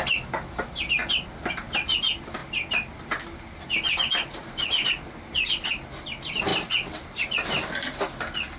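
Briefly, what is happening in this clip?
Four-week-old cuckoo Marans chicks peeping.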